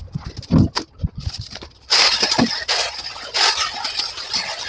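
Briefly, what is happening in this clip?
Hedge trimmer cutting through brambles and branches.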